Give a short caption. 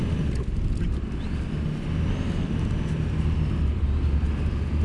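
Pickup truck driving slowly along a paved cart path, heard from inside the cab: a steady low engine and road rumble.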